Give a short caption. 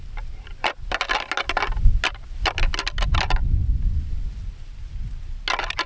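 A pair of deer antlers clashed and ground together in several bouts of rapid clicking and rattling: antler rattling that imitates two bucks sparring, to draw in a rutting buck.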